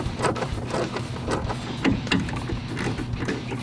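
Small clicks and taps of hands fitting a screw into a replacement door speaker's mount inside a Ford F-150's inner door, with two sharper knocks about two seconds in.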